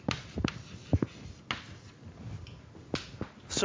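Chalk writing on a blackboard: a handful of sharp, uneven taps and short scratches as a word is chalked up. A man's voice begins just before the end.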